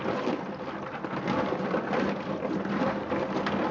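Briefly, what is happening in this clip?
Black walnuts in their shells being stirred by gloved hands in a stainless steel sink of water: a dense, continuous clatter of nuts knocking together and against the steel, with sloshing water.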